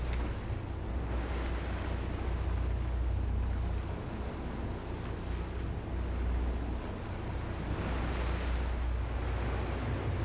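Sportfishing boat's engines running steadily at trolling speed, with the wake's water rushing behind the stern and wind buffeting the microphone.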